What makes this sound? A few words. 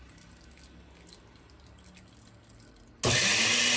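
blender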